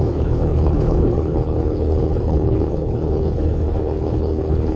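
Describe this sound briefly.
Single-engine light aircraft's piston engine and propeller running at takeoff power, a loud steady drone through the takeoff roll and into the climb.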